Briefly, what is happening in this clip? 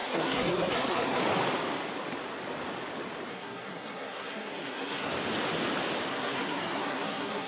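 Sea waves washing onto the shore.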